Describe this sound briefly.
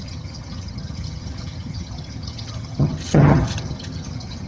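Distant fireworks shells bursting over the harbour: separate booms.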